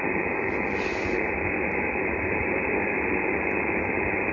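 Steady hiss of band noise from a VisAir HF SDR transceiver receiving upper sideband on the 20-metre band through a PAK-12 vertical antenna, with no station audible while the dial is tuned across the band.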